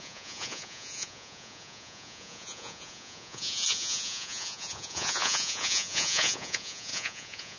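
Paper sheets rustling as pages of a document are lifted and turned by hand, with a sharp paper snap about three and a half seconds in and a longer rustle after it.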